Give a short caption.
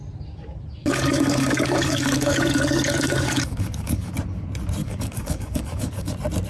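Food-preparation sounds: a quick run of sharp knife strokes.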